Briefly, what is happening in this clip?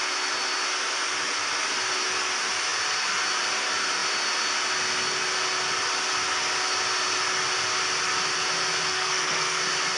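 Homemade table saw, a circular saw mounted under a wooden table, running steadily with a whine.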